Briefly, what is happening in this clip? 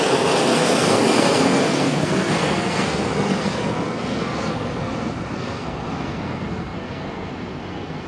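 easyJet Airbus A319-111 jet engines at takeoff power as the airliner lifts off and climbs past.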